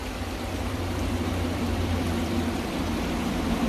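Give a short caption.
Road traffic.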